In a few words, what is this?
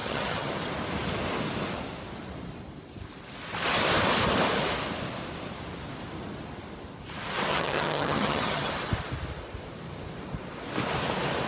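ocean waves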